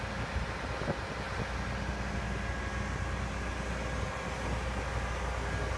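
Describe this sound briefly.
Kenworth T600's Detroit Diesel DDEC engine idling steadily.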